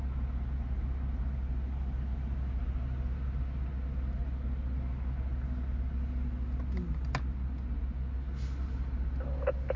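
Freeway traffic going by: a steady low rumble of passing engines and tyres, with a truck pulling a trailer passing near the end.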